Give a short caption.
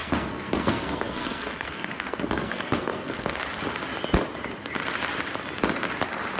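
Fireworks and firecrackers going off all across the neighbourhood: a dense, unbroken clatter of overlapping bangs and crackling, some sharp and close, most distant.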